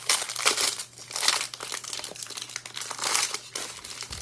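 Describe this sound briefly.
Plastic wrapper around a stack of trading cards crinkling and tearing as it is opened.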